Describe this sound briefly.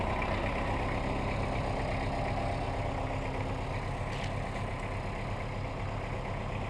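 Kubota compact tractor's diesel engine running steadily as it drives with a load on its front loader, with a few sharp clanks along the way.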